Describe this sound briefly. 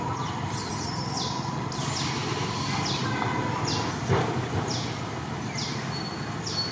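Forest ambience.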